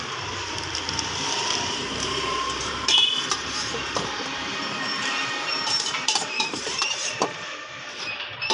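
Metal spoon clinking against a stainless-steel bowl in scattered sharp strikes, the loudest and most ringing about two and a half seconds in, over a steady background hiss.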